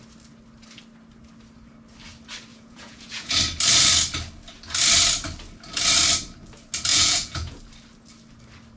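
Manual chain hoist being worked under load to lift a sailboat off its trailer: the hand chain rattles through the hoist with a ratcheting clatter in about four pulls, starting about three and a half seconds in.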